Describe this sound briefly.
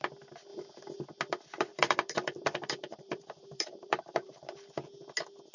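Metal fork crushing boiled baby potatoes in a glass bowl, its tines clicking and knocking against the glass in quick, irregular taps, over a faint steady hum.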